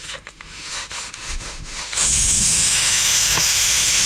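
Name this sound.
cooking hiss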